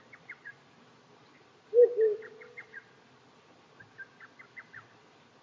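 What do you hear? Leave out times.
A wild Ural owl hooting.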